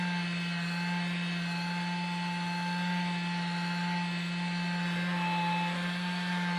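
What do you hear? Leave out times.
Air-powered mini polisher running steadily at full speed, a constant whine over a hiss, its pad buffing the motorcycle engine's side cover.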